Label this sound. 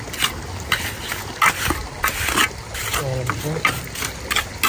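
trowel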